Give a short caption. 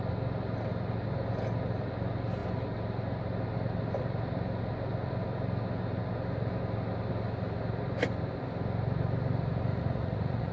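Steady low mechanical hum, like a motor or engine running, with a few light clicks from handling food and utensils.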